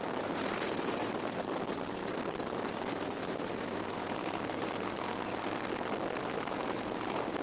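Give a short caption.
Wind rushing over the microphone, with OCC custom choppers' engines running steadily beneath it at highway cruising speed.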